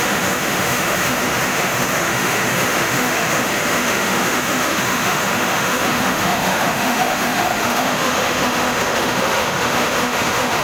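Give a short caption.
Corn-cleaning machine running steadily: its small engine drives the sieve while shelled corn kernels rattle and hiss over the wire mesh, a continuous even noise with no pauses.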